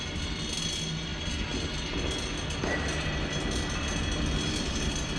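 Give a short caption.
Dense, steady rumbling noise with a few faint held tones, the texture of an experimental electroacoustic or field-recording piece.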